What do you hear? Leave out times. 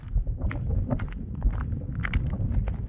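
Footsteps crunching and clinking on loose flat shale scree, in an irregular run of small clicks. Wind rumbles steadily on the microphone underneath.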